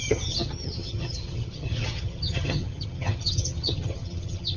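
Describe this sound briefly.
Birds chirping faintly.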